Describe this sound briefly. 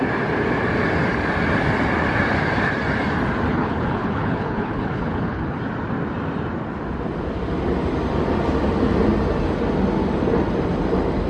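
A passenger train hauled by an SS8 electric locomotive passes on curved track.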